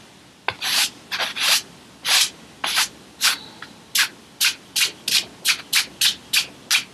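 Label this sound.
paintbrush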